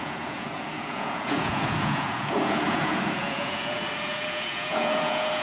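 RX-200L vacuum homogenizer emulsifier mixer running with water in its 200-litre vessel: a steady, loud machine noise from its motors and stirring, with a steady tone coming in near the end.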